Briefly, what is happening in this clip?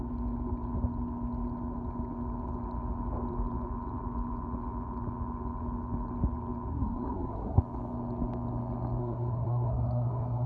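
Steady electric hum of a reef aquarium's pumps with the wash of circulating water and a few faint clicks.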